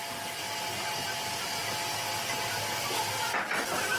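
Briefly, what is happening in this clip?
Machine-shop noise.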